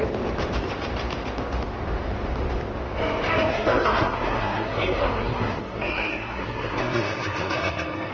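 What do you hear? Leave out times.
Passenger train running in at a station with a steady low rumble and regular clicking of wheels over the rails, mixed with the voices of a crowd of passengers.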